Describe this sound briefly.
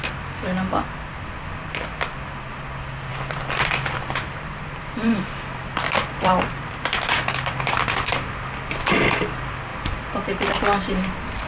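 Foil chip bag crinkling as it is tipped and shaken, with ridged potato chips clattering onto a ceramic plate in irregular bursts of sharp clicks.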